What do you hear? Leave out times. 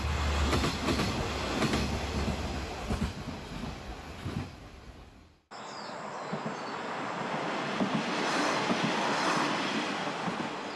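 KiHa 40-series diesel railcars running past on the track, heard in three short cuts with a low rumble in the first.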